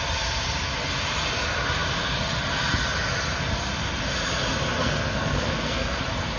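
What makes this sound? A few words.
aircraft engine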